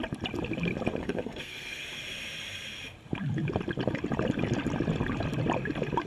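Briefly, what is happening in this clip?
Scuba diver breathing through a regulator, heard underwater.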